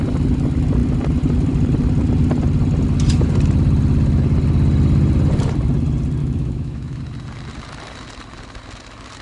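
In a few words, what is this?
motorcycle engine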